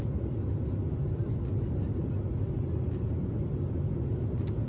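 Steady low roar of a Boeing 777-300ER cabin in cruise, the airliner's engine and airflow noise heard from an economy seat. A faint tick comes near the end.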